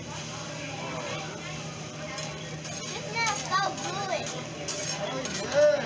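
Children's high-pitched voices calling out and chattering over a steady low hum and restaurant room noise. The voices grow livelier from about halfway through.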